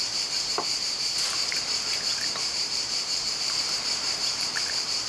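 Steady, high-pitched buzzing of a summer insect chorus that goes on without a break. A single sharp tap about half a second in, and a few faint clicks soon after.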